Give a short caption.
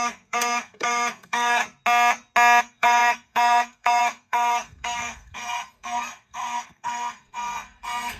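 Simplex mechanical fire alarm horns sounding in alarm in a fast, even pulse, set off by a pulled pull station.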